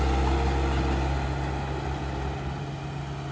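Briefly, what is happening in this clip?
Heavy diesel engine of an earthmoving machine running loud and steady, easing off briefly a few times as the load changes.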